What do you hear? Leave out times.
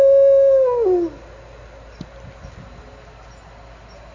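Norwegian Elkhound puppy howling: the tail of one howl fades in the first moment.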